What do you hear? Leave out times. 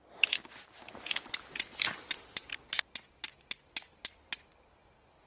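Steel striker struck against flint to throw sparks onto char cloth. There are a few scattered strikes.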